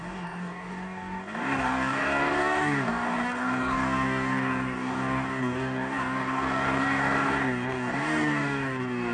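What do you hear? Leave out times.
Suzuki GSX-R150's single-cylinder engine under way on a twisty road. The revs climb and fall with the throttle through the bends.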